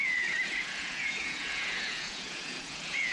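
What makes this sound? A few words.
bird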